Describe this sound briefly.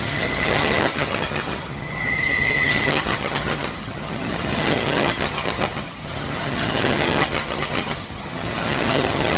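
Double-stack intermodal freight train passing close by.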